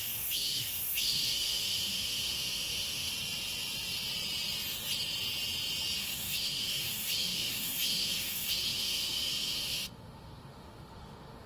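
A cicada singing close up: a loud, steady, high-pitched buzz that cuts off suddenly about nine and a half seconds in, leaving faint background hiss.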